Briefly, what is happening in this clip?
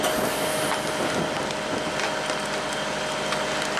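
Kubota L48 tractor-loader-backhoe's diesel engine and hydraulics working hard under load as the backhoe bucket presses on a quartered stump.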